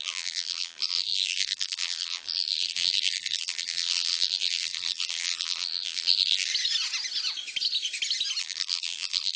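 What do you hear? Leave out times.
A flock of whistling ducks (belibis) calling without pause, many thin, high whistles overlapping in a busy chorus, with a few very brief breaks. It is a lure-call recording played to draw wild whistling ducks in.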